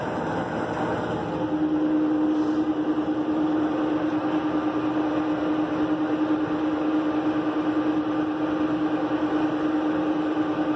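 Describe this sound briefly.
Tractor engine running steadily under load, driving a New Holland 488 haybine mower-conditioner while cutting hay.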